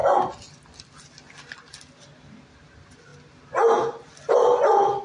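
Dog barking in a shelter kennel: two barks right at the start, then a run of three about three seconds in.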